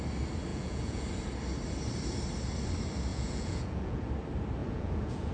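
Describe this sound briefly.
Historic SBB electric locomotive running close by.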